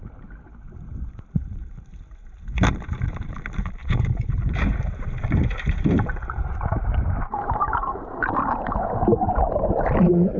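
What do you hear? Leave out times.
Wind and water splashing at the surface.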